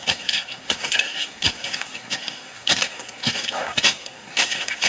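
A digging tool chopping repeatedly into soil and tree roots: a run of sharp, irregular strikes, about one or two a second.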